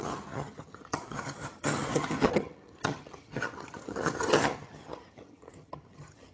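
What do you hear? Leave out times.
A large cardboard shipping box being cut open and unpacked by hand: irregular cutting, scraping and crinkling of cardboard and packing material, with frequent sharp clicks.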